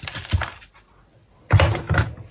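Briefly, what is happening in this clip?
Gritty potting mix of peat, perlite, quartz sand and fine pine bark poured and scraped from a plastic scoop into a small plastic pot, an irregular rustling and crunching.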